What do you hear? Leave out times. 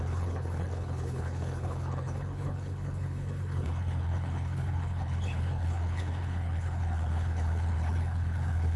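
Heavy diesel engine running steadily at low revs.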